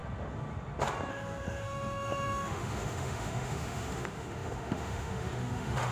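Fireworks exploding, one sharp bang about a second in and another near the end, over a steady rumble of city noise. Horns sound in held tones through the first half.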